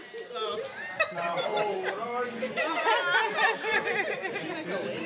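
Several people talking over one another in a crowded room, just after a held sung note slides down and ends right at the start.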